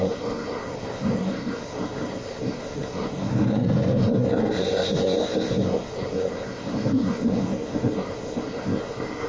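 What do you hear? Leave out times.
Scuba diver breathing underwater through a regulator.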